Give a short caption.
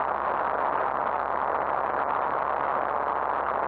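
Lightwing GR912 light aircraft's Rotax 912 engine and propeller running steadily in flight, with wind noise over the airframe, heard from inside the cockpit.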